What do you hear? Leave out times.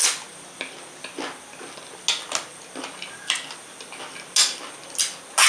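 Close-miked eating sounds: wet smacks, sucking and chewing as chicken in ogbono and okra soup is eaten by hand. They come as a run of sharp, irregular clicks, some much louder than others.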